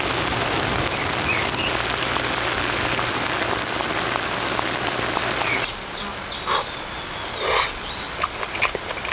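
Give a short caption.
Spicy seafood hot pot boiling in a foil-lined pan over a portable gas burner: a steady bubbling hiss with clusters of short high-pitched pops.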